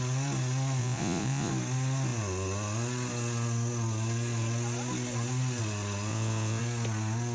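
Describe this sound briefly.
Two-stroke chainsaw cutting into the base of a standing tree trunk at high revs, its engine pitch wavering under the load of the cut. Later the pitch swings up and down as the saw is revved.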